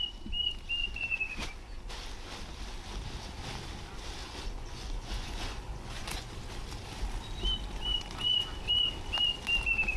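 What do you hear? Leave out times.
Birds calling.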